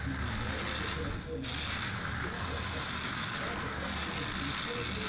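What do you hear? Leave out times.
Small electric motor and gears of a remote-control toy car whirring steadily.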